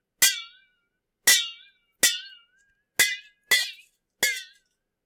me hitting a metal compressed air can. it makes some nice pitch shifting reverberations when tapped. this was recorded at my desk
compressed, spray, warping, hit, impact, metallic, can, foley, metal